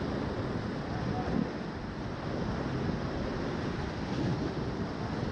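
Whitewater rapids rushing and churning around an inflatable raft: a steady, loud rush of water.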